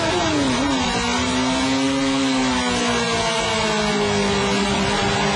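Superbike engine heard on board: the revs fall sharply about half a second in, then hold fairly steady at a lower pitch.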